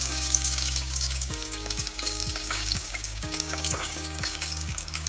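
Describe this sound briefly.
Breaded chicken pieces deep-frying in hot oil in a pot, a steady crackling sizzle.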